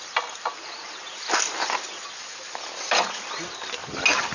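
Scattered knocks and scrapes of a steel pry bar levering a derailed crawler track back onto its wheels, with one sharp, ringing metal clank near the end.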